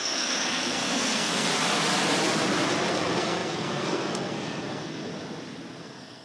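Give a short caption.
Airplane passing.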